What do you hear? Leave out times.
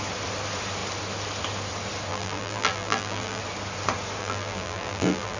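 Chopped onions and tomatoes with chilli powder sizzling steadily in hot oil in a non-stick pan.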